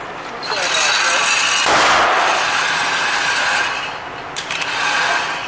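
A single gunshot on the range: one loud, sharp report about one and a half seconds in, over a steady hiss.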